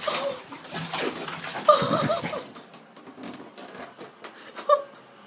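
Water splashing in a filled bathtub for about three seconds, with a short wavering cry about two seconds in, then lighter scattered knocks and another brief cry near the end.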